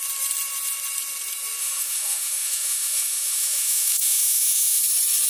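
Steady hiss of wind and road noise from riding in a moving vehicle, with faint steady whining tones underneath. The hiss swells about four seconds in, starting with a sharp click, then eases off near the end.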